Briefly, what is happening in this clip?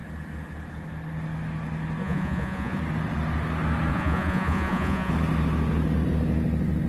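Class 165/166 Turbo diesel multiple unit running.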